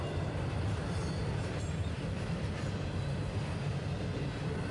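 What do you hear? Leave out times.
Intermodal freight cars loaded with trailers and containers rolling past: a steady rumble and clatter of steel wheels on the rail, with brief high wheel squeals now and then.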